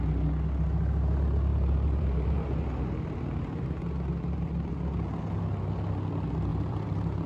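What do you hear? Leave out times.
Lamborghini Huracán Performante's 5.2-litre naturally aspirated V10 running at a steady idle.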